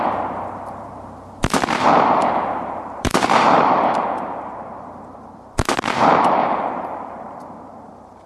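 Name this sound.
pistol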